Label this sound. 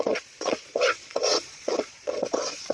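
spoon stirring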